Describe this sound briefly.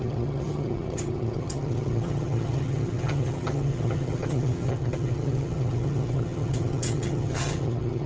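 Container crane's hoist machinery heard from the operator's cab while lowering a hatch lid on the spreader: a steady hum with scattered clicks and knocks.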